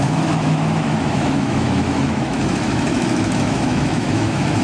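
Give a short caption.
Monster truck engine running loud, revving up and down as the truck drives, its pitch rising and falling throughout.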